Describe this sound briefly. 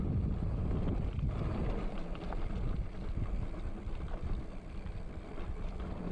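Mountain bike rolling fast down a dirt and sandstone trail: a steady rumble of tyres on the ground with frequent knocks and rattles from the bike over bumps, under heavy wind buffeting on the camera microphone.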